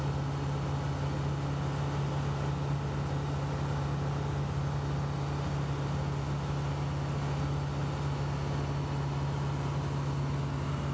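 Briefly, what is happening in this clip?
Ultralight aircraft's engine and propeller heard from inside the cockpit in cruise flight: a loud, steady drone at one low pitch.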